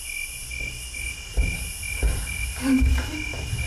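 Crickets chirping in an even pulse, about four chirps a second, over a steady high insect trill. Around the middle, three low thumps come less than a second apart.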